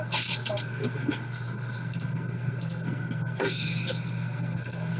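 Scattered light clicks and rustles, with one sharper tap about three and a half seconds in, over a steady low hum.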